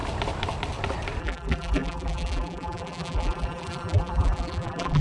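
Dry, frost-killed peanut plants rustling and crackling as they are pulled up and handled, with a quick run of crackles in the first two seconds and a single thump near the end.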